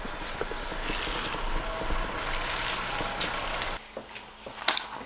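Wind buffeting an outdoor microphone, a steady rumbling rush. It cuts off suddenly about four seconds in, leaving a quiet room with a few light clicks and rustles.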